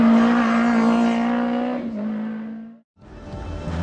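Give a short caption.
Renault Clio rally car's engine running at high revs as the car drives past, its pitch held high with small rises and dips.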